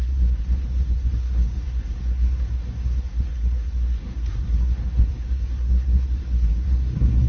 Lithuania, Biliakiemis, a wire
a wire holding abandoned metallic water tower